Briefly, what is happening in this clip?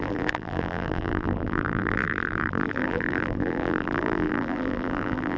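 Motocross bike engine revving hard, its pitch climbing and dropping again and again as the rider accelerates, shifts and backs off around the track.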